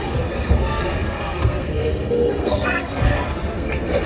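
Basketball being dribbled on a hardwood gym floor during play, repeated low bounces under the voices and calls of spectators in the gym.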